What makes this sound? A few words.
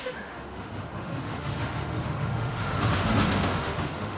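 roller coaster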